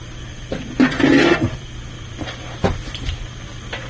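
A metal utensil working in a wok of frogs: one short scrape about a second in, then two light clicks against the metal.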